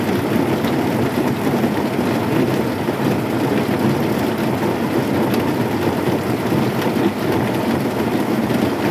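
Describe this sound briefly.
Heavy rain falling on a corrugated zinc sheet roof: a steady, dense patter that does not let up.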